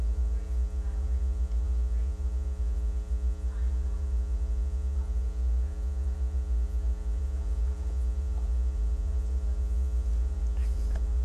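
Steady electrical mains hum on the audio feed: a low buzz with a ladder of evenly spaced overtones, and a soft bump near the end.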